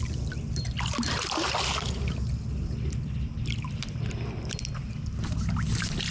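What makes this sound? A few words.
fish splashing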